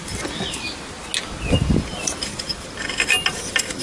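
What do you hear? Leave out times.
Light metallic clicks and clinks of a long alternator mounting bolt being worked out of its bracket by hand and with tools.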